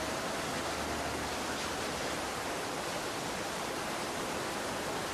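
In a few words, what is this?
ambient noise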